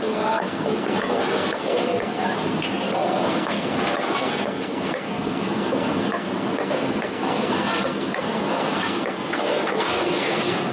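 Kitchen knife slicing small eggplants on a wooden board: irregular sharp knocks and clinks, mixed with the clatter of steel bowls and utensils over a steady busy background noise.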